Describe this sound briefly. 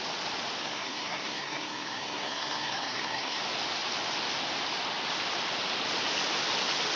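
Fast mountain river rushing over rocks: a steady, loud water noise.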